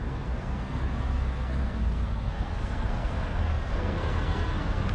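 A car driving: steady low engine and road rumble with no distinct events.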